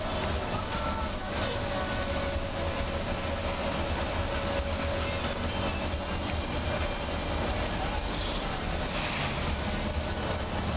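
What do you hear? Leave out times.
Steady drone of a moving bus heard from inside the cabin at road speed: a deep engine and road rumble.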